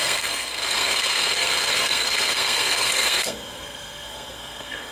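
Sony TC-W365 cassette deck rewinding a tape with a steady whirr from its plastic transport mechanism. About three and a half seconds in, a sharp click comes as the tape reaches its end. After that only a faint hum remains, because the deck has no auto-stop on rewind and stays in rewind.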